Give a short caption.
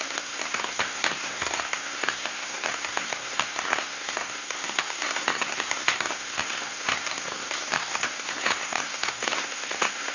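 Hand-held firework fountain (a Wizards Wand) burning with a steady crackling hiss of sparks.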